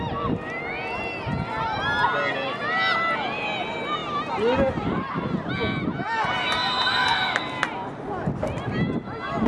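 Several players' voices shouting and calling out across an outdoor lacrosse field during play, overlapping in short calls, with one longer held call about seven seconds in.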